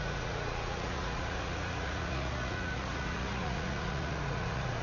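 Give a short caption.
Portable gasoline backup generator running steadily under load.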